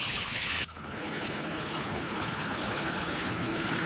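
Steady road traffic noise from passing vehicles, with a brief dip about a second in.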